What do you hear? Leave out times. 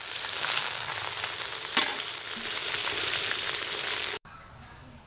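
Beef kidney and bell peppers sizzling in hot oil in a wok, with a few clicks of the wire-mesh strainer against the pan.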